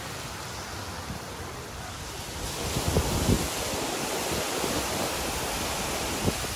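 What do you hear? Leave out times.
Small surf breaking and washing up the sand, with wind buffeting the microphone in gusts.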